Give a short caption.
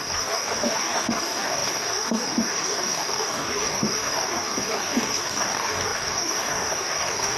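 Shallow forest stream running over rocks, a steady rush of water, with a steady high-pitched tone above it and occasional light knocks.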